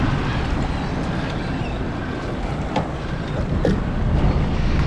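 Steady wind buffeting the microphone over choppy water around a small boat, with three short sharp clicks about three, four and five seconds in.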